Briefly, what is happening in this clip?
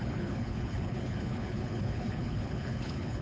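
Steady low rumble and hum of an underground metro tunnel, unchanging throughout.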